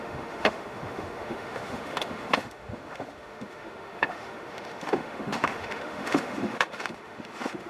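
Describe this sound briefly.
Scattered sharp clicks and knocks from a porter walking past on a rocky trail: footfalls, a walking stick on stone and the rattle of a load of metal pipes, crowding together when the porter is closest, over a steady hiss of wind.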